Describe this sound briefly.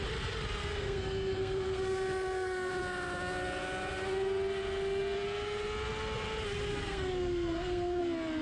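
Inline-four 600cc sport-bike engines racing at high revs, heard from on board: a Honda CBR600F.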